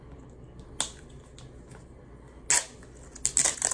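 Clicks and crackles from a plastic shake bottle being handled close to the microphone: one sharp click about a second in, then a louder crackle and a quick run of clicks near the end.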